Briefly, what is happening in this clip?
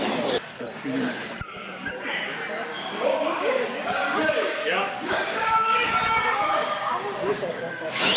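R/C monster trucks racing across a concrete floor, their motors whining and rising and falling in pitch as they accelerate, with voices of onlookers in the hall.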